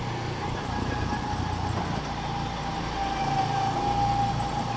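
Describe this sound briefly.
Go-kart running around an indoor track, heard from the driver's seat: a steady whine that wavers slightly in pitch with speed, over a low rumble.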